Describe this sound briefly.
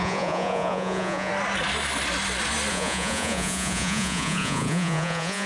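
World Rally Cars with 1.6-litre turbocharged four-cylinder engines, a Citroën C3 WRC and a Toyota Yaris WRC among them, passing flat out one after another. The engine pitch climbs and drops sharply through each gear change, and the tyres skid on the tarmac. The sound breaks off abruptly between passes a few times.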